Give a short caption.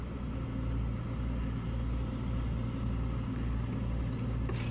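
Excavator's diesel engine running steadily under load while its hydraulic auger drills into rocky ground.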